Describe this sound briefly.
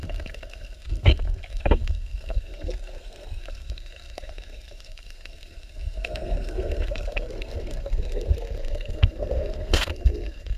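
Seawater sloshing and gurgling close around the camera, with a steady low rumble and scattered sharp clicks.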